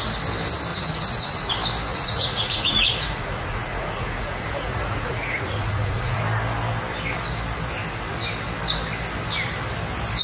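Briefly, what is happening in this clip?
Evening garden ambience: a steady high-pitched insect trill runs throughout.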